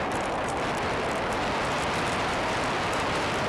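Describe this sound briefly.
Loud, steady rushing of wind and propeller noise on the microphone of a small camera mounted on an airplane in flight.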